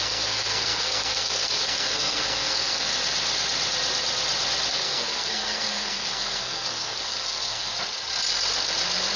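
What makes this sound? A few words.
tractor engine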